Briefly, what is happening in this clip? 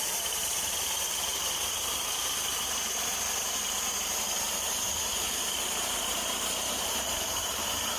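3.5-inch gauge live-steam B2 locomotive and riding car running along the elevated track, wheels rolling on the rails with irregular low knocks.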